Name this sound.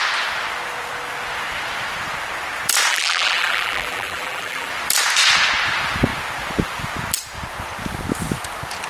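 rifle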